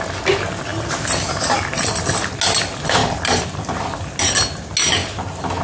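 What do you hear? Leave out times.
Metal spoon and ladle clinking and scraping against a black cooking pot as a curry is stirred.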